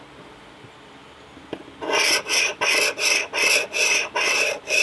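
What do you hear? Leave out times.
Hand filing on steel.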